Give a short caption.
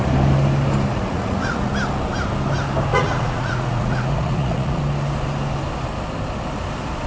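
Road traffic passing an intersection, a steady rush of tyres and engines.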